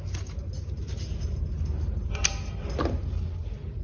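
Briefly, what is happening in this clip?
Kitchen knife slicing Indian gooseberries (amla), with the cut pieces and the blade tapping into a plastic bowl: a handful of light, scattered clicks over a steady low hum.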